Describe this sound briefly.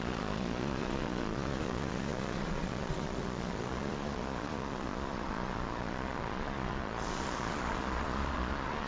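Steady traffic on a busy city road, with vehicles passing continuously.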